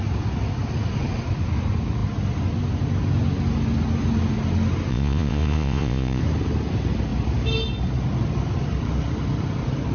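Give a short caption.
Riding a Suzuki scooter in city traffic.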